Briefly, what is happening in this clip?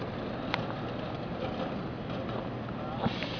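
1/8th-scale ride-on train rolling along the track: a steady rumble with a few sharp clicks.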